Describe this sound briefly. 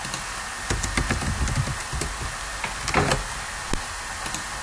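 Computer keyboard typing in short bursts of faint keystrokes.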